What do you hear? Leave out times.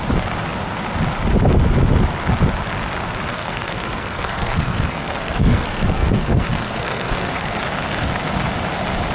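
Steady hiss of ocean surf breaking on a sandy beach in a typhoon swell, with gusts of wind buffeting the microphone.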